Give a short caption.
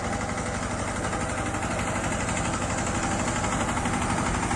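Walk-behind power tiller's engine running steadily with a fast rattling beat as it ploughs wet paddy mud.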